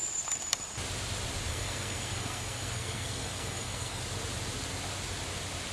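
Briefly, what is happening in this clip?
Outdoor ambience beside still water: a steady hiss of air and leaves.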